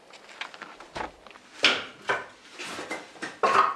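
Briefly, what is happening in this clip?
Dishes, pots and other kitchenware clinking and clattering as they are handled, a long irregular run of knocks and short ringing clanks.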